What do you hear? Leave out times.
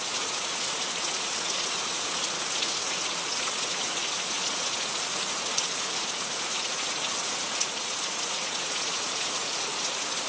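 Steady rain pattering on window glass, dense and even.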